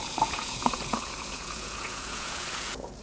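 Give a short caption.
Coca-Cola poured from a bottle into a glass mug, fizzing steadily as it fills, with a few small clicks.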